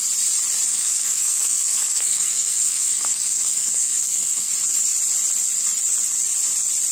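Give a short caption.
Halloumi cheese sizzling in oil in a frying pan: a steady high hiss, with a few light taps of a fork on the pan.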